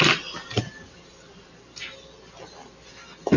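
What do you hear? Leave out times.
A few sharp knocks and taps from a small plastic cup of sticky slime being handled.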